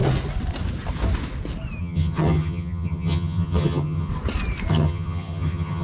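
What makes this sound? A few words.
container handling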